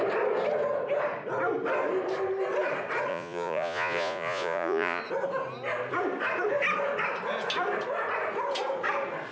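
Several kennelled dogs barking and yipping over one another without a break, with some whimpering.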